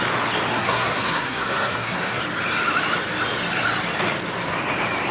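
Several electric RC stadium trucks with 13.5-turn brushless motors racing on a dirt track: overlapping high whines of motors and gearing rising and falling as the trucks speed up and slow down.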